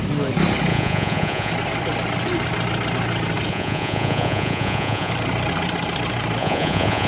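A vehicle engine idling with a steady low hum and hiss, which gets louder about half a second in, while voices talk in the background.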